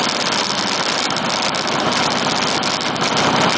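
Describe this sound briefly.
Motorcycle engines running at low speed in a slow procession, a steady drone.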